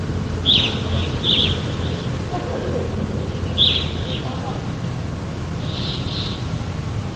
Tv. Primeira Brejinhos, Cruz das Almas - BA, 44380-000, Brasil - Frente ao Pavilhão CCAAB da UFRB
Captação realizada através do recurso de celular acoplado em lapela. Captação realizada em uma manhã ensolarada, período pandêmico, sem aulas regulares na UFRB.